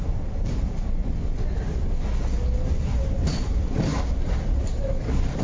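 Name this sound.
tram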